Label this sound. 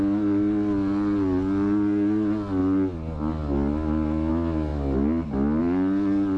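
dirt bike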